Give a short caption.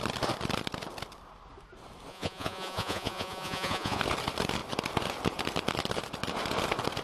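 Category 1 ground fountains spraying sparks with a dense crackle.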